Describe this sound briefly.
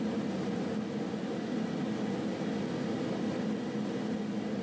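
Cockpit noise of a Cessna Citation Excel twin-turbofan business jet on final approach: its engines and the airflow make an even drone, with a few steady hums and no change in power.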